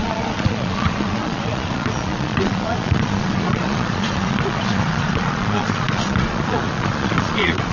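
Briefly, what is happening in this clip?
A basketball being dribbled on a hard outdoor court, sharp single bounces at irregular intervals over a steady low hum.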